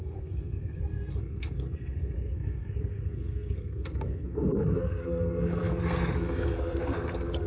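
Low wind rumble on the microphone, then a loud thump about four and a half seconds in, followed by a bass boat's electric trolling motor humming steadily for about three seconds.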